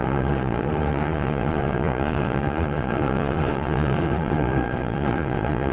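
Steady rumble and hum of a metro train on an underground station platform, holding at an even level.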